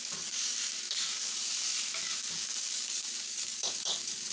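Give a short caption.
Rice sizzling as it is stir-fried in a steel wok, with a metal spatula scraping and clacking against the wok in quick runs of strokes.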